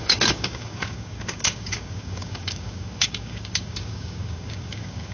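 Scattered light clicks and taps of a torque wrench with its socket and extension being handled and fitted, a few sharper clicks at the start, then fainter, irregular ones.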